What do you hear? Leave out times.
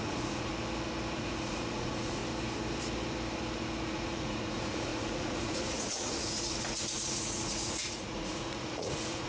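Steady mechanical hum in a small workshop room.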